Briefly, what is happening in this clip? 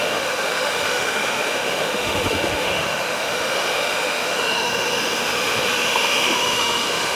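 Hamilton Beach electric hand mixer running steadily, its beaters churning through mashed sweet potato pie filling.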